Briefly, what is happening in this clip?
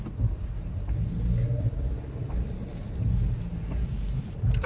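Steady rumble of a car driving on a wet road, heard from inside the cabin.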